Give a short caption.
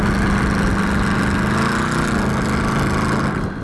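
Home-built 220 cc V4 four-stroke model aircraft engine running on the ground, driving a three-blade propeller through a reduction gear.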